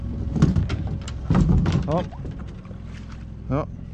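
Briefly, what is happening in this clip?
Scattered knocks and thumps of people moving about in a small plastic boat at a wooden dock.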